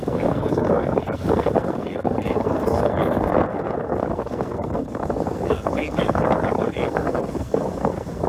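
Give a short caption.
Steady, loud running noise of a lobster boat at sea while a trap line is hauled aboard: engine and hauler drone mixed with water washing along the hull.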